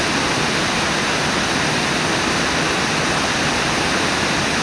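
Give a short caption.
A river waterfall rushing, water pouring over a low falls in one steady, even roar of noise that does not change.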